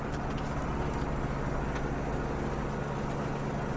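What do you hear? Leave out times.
Fishing boat's engine and deck machinery running steadily.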